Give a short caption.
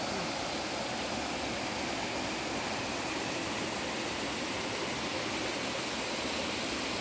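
Mountain stream water rushing steadily in one unbroken wash of noise.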